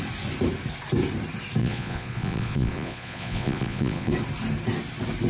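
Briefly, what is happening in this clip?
Kitchen tap running into a stainless steel sink while things are washed by hand, with frequent knocks and clatter against the sink.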